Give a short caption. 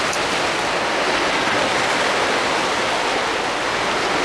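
Sea waves breaking over and around a rocky shore: a continuous rushing wash of surf and foam that swells and eases slowly.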